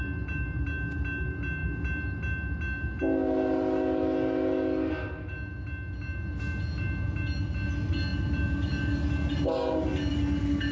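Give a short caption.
Diesel locomotive horn sounding the grade-crossing signal (a long blast, a short one and another long one) over the rumble of an approaching BNSF freight train, with the crossing bell ringing steadily.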